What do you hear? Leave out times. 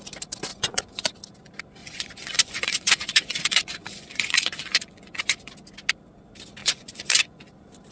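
Intermittent bursts of scraping, crinkling and clicking as peel-and-stick plastic panels are cut and handled, in three main spells with quieter gaps between.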